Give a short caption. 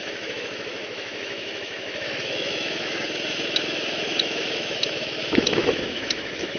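A steady, high insect trill with some birdsong.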